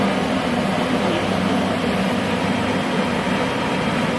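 Steady whirring hum of running machinery, even throughout with no strikes or changes.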